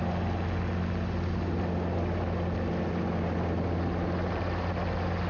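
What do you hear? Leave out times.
Helicopter in low flight, heard from on board: a steady, unbroken drone of rotor and engine with a deep hum underneath.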